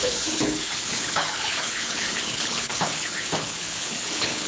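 Water running steadily from a tap into a bathtub, with a few short clicks through it.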